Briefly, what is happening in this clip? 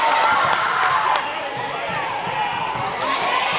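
A basketball dribbled on a hardwood gym floor, with sneakers squeaking during game play and voices from the players and crowd in the hall.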